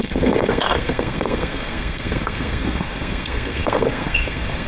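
Light knocks and clicks of a cleaver and garlic cloves being handled as garlic is peeled and set down on a wooden chopping block. There is a quick cluster in the first second and one more knock about four seconds in.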